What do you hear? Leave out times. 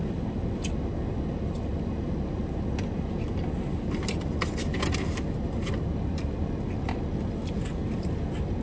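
Steady low hum inside a parked car, with scattered light clicks of eating from a takeout container.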